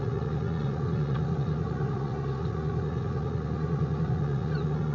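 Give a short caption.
Creel boat's engine running steadily.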